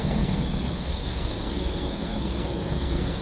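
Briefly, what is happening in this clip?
Steady high hiss of outdoor ambience with a low rumble underneath. No distinct bird calls stand out.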